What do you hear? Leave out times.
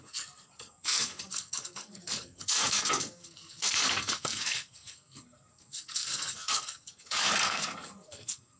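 Hand saw cutting through bamboo.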